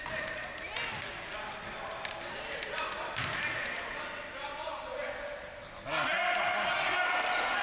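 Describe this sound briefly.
Basketball bouncing on a hardwood gym court, with shoe squeaks and players' voices echoing in the hall.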